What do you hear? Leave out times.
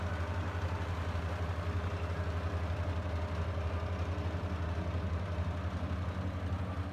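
Kubota SR40 combine harvester running under load while cutting rice.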